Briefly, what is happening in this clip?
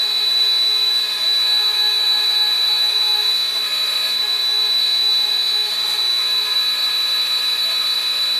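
Milling machine spindle running with a steady high-pitched whine while a drill bit is fed into a grade 8 bolt.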